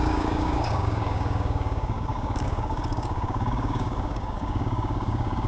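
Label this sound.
motorcycle engine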